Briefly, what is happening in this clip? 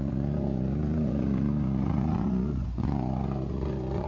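ATV engines revving hard as the quads push through deep muddy water, the engine pitch rising and falling with the throttle.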